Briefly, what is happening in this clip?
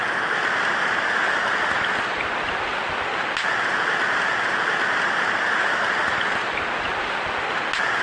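Steady rush of a flowing forest stream, with three sharp clicks spread across it.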